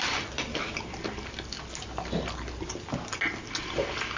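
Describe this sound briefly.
Fried chicken legs being eaten close to the microphone: wet chewing, lip smacks and meat pulled off the bone, heard as a run of scattered small clicks and smacks.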